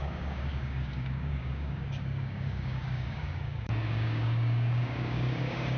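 Steady low rumble of a motor vehicle running, which shifts to a higher, louder hum about four seconds in.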